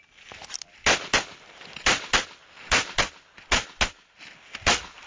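A shot timer gives one short beep. About a second later a pistol fires about nine shots, mostly in quick pairs about a third of a second apart: two rounds on each target.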